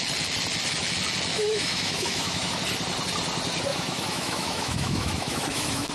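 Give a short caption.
A steady outdoor background hiss.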